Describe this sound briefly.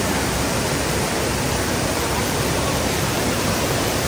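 Steady rush of water from a waterfall cascading over boulders and the shallow rocky stream below it, an even, unbroken hiss.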